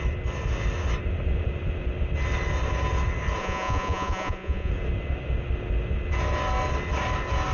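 Table saw running with a steady motor hum while its blade rips a wooden board fed along the fence. The cutting noise comes in two short bursts near the start, then in two longer stretches of about two seconds each.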